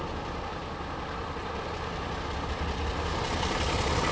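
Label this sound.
diesel locomotive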